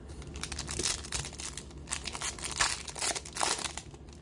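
Foil wrapper of an Upper Deck Allure hockey card pack being torn open and crinkled in gloved hands: a run of sharp crackles, loudest about a second in and again around three seconds in.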